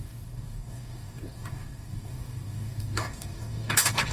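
Knocks and then a burst of rattling clatter near the end as a truck's radiator, being loosened from its mounts, is pulled on and shifted by hand, over a steady low hum.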